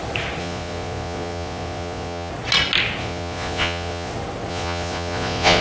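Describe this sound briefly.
Snooker balls clicking.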